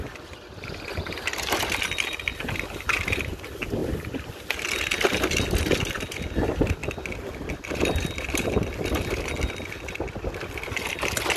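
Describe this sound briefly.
Mountain bike rolling fast over a dirt forest trail: knobby tyres crunching on the dirt, the bike rattling over bumps, and wind rumbling on the camera microphone.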